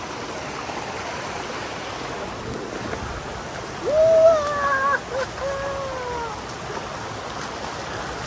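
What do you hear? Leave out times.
Steady rush of flowing water that grows gradually louder.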